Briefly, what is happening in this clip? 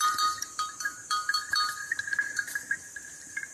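A bell worn by a grazing animal clinking irregularly as it moves, with the steady high drone of insects behind it.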